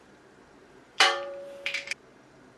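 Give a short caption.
Steel headset press being unthreaded and taken apart after pressing in headset cups: irregular metallic clinks and rattles of the threaded rod and aluminium press cups.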